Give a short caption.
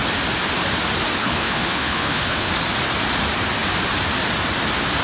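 Waterfall, heard close: water pouring over a rock ledge and crashing onto the rocks below in a steady, unbroken rush.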